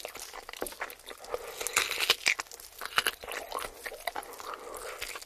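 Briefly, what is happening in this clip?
Close-miked eating of spicy sauced chicken on the bone: wet chewing, lip smacking and meat tearing away from the bone, with a few crunchy bites.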